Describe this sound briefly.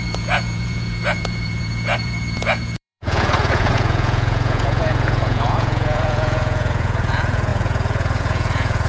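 Small motorbike engine running while riding along a dirt track, with wind on the microphone.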